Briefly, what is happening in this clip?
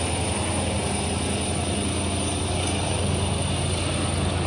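Austal 47.5 m catamaran fast ferry's engines running hard as it powers away: a steady low hum under a continuous rush of noise.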